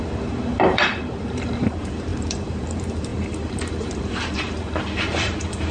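Butter melting in olive oil in a hot nonstick frying pan, sizzling faintly with scattered small pops. About half a second in come two sharp knocks, the loudest sounds.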